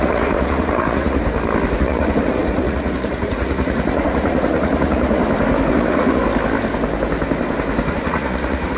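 Bell 205 helicopter drawing nearer, its two-bladed main rotor beating in a fast, steady, even thump.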